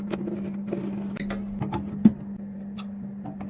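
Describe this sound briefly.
Handling noises.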